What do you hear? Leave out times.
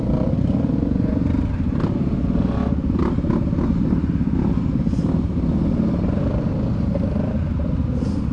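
Several gas dirt bikes running close by at low speed, their engines idling and revving lightly up and down as they creep along in a jam. A few sharp clicks or clatters are heard over them.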